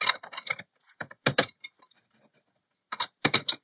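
Light metallic clicks and clinks of a three-jaw lathe chuck being handled on the lathe spindle, in three short clusters: a run of clicks at the start, two sharp clicks about one and a half seconds in, and another quick run near the end.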